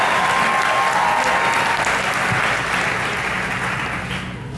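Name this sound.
applause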